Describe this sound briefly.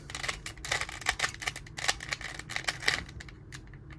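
Old 2005 Rubik's brand 3x3 cube being turned by hand at speed.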